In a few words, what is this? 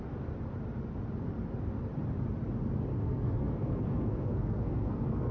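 airplane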